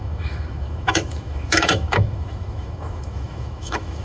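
A few sharp metallic clicks and taps of a wrench working the bolt of a military-style battery terminal clamp: one click about a second in, a quick cluster just before two seconds, and one more soon after. A low steady hum runs underneath.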